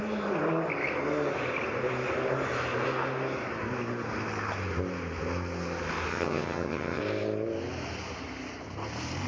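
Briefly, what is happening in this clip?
Rally car engines revving hard and dropping back repeatedly as the cars accelerate and brake through a tight course, with some tyre squeal and skidding on the wet surface.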